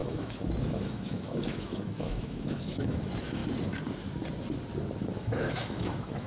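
Shuffling and rustling of a line of people moving in a small room, with scattered clicks and knocks. A few faint, very short high beeps come in pairs.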